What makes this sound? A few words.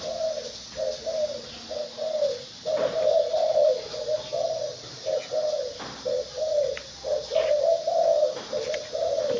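bird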